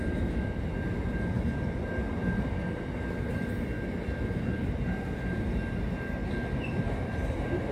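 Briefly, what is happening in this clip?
Freight train wagons rolling past, a steady rumble of steel wheels on the rails. A constant high-pitched whine sits over it without a break.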